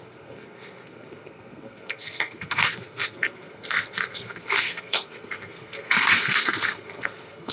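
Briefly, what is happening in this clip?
Bubble wrap and plastic packaging crinkling and rustling in short, irregular bursts as it is handled.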